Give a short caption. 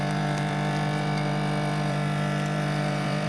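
Maksindo MKS-SYB66 juice-residue separator running steadily with a motor hum as it grinds soybeans and water into soy milk and pulp.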